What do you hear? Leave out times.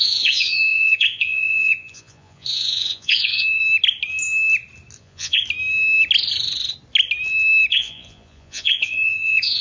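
Ashy tailorbird (Orthotomus ruficeps) singing.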